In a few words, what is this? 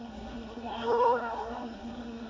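cat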